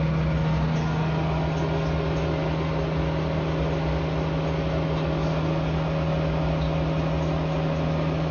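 Steady low mechanical hum with an even background hiss, with faint short high-pitched ticks scattered through it.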